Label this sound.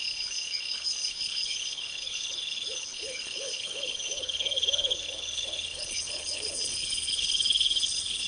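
cricket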